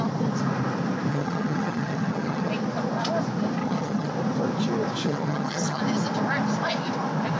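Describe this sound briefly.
Steady low rumble of road and engine noise inside a moving car's cabin, with scattered light clicks and knocks and faint, indistinct voices at times.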